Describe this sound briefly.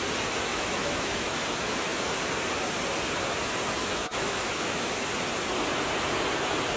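Steady rush of a rocky forest stream, water running fast over boulders in a continuous even roar.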